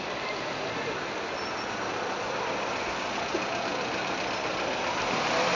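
Steady street traffic noise from running cars, swelling louder for about a second near the end as a vehicle comes close.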